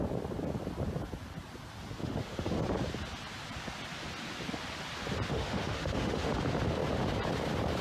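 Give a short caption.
Heavy beach-break surf crashing and whitewater washing up the shore, with gusty wind buffeting the microphone.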